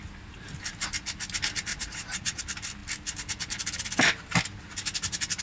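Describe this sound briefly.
Socket ratchet clicking in quick, even runs while undoing the timing-belt idler pulley bolt, which takes tension off the belt.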